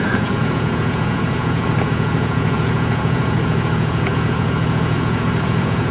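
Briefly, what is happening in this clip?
Toyota Tacoma pickup's engine running steadily at low revs.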